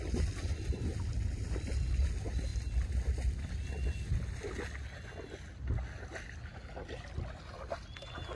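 Wading steps through shallow floodwater, water sloshing and splashing around the legs, with wind rumbling on the microphone, strongest in the first half.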